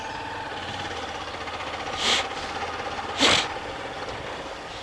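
Motorcycle engine running at low speed with a steady drone. Two short hissing bursts come about two and three seconds in, the second louder.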